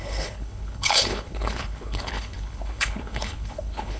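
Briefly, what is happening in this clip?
Close-up crunching and chewing of pani puri, the crisp fried puri shells cracking in irregular bites, over a steady low hum.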